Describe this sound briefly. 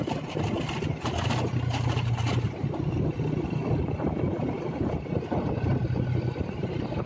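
Motorbike engine running at a steady cruising speed, with wind buffeting the microphone as it rides along.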